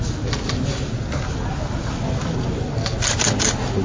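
Camera shutter clicking: a few single clicks in the first second, then a quick burst of four near the end, over a low room hum.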